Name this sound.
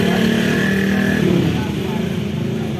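vehicle engine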